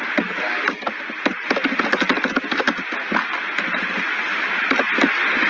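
Computer keyboard typing: irregular keystroke clicks, several a second, over a steady hiss.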